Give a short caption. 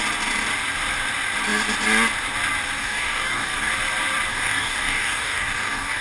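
Yamaha YZ125 two-stroke single-cylinder engine revving up and down through the gears while the bike is ridden, with wind noise over the helmet-camera microphone.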